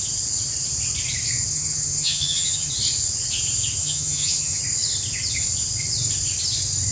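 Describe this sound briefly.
Insects drone steadily at a high pitch.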